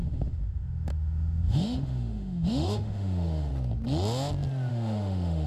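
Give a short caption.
BMW E34 with a V12 engine, heard at the exhaust: idling steadily.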